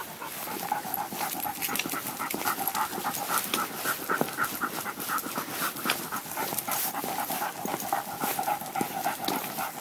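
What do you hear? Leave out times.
A dog panting in quick, steady breaths.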